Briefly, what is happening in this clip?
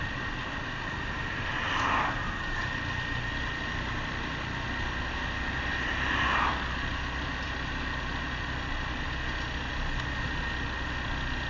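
Honda Super Cub C125's small single-cylinder four-stroke engine running steadily under way, heard from the rider's seat with wind and road noise. Four brief louder swells of noise rise over it.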